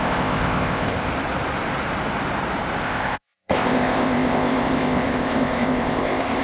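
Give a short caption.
Volvo B10M single-deck bus's mid-underfloor diesel engine running.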